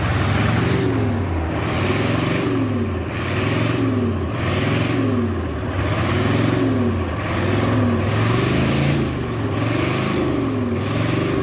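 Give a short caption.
A vintage vehicle's engine revved over and over.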